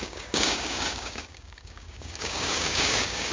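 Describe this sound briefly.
Irregular rustling and crunching in dry vegetation, like footsteps through brush.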